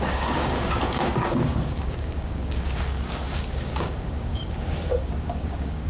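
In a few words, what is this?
hand tools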